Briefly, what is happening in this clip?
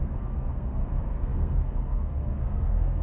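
A car driving along a highway.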